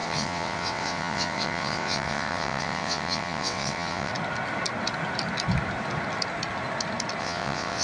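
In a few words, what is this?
model train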